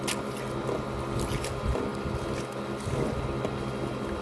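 Boat engine running steadily, with a few sharp clicks over it.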